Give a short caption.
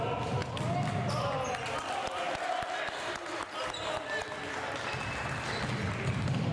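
Basketball game in an echoing sports hall: a ball bouncing repeatedly on the wooden court, with voices of players and spectators throughout.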